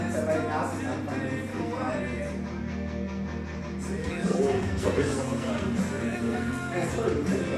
Frohnhausen, Essen, Deutschland - anyway
anyway, berliner str. 82, 45145 essen
17 May 2010, 23:18